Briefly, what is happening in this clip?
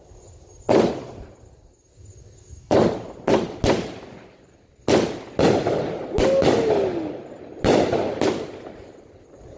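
Aerial fireworks going off one after another.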